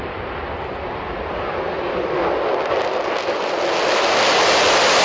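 Formation of four F-16 fighter jets taking off, their jet engines making a steady roar that grows louder and brighter over the last three seconds as the jets climb close past.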